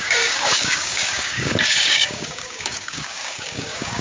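Chicken and masala frying in a large aluminium pot, stirred with a metal spatula: a hissing sizzle that swells for the first couple of seconds and again at the very end, with scraping knocks of the spatula against the pot.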